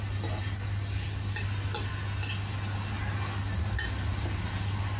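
Metal spoon and fork clinking against a plate several times, the loudest clink about four seconds in, over a steady low hum.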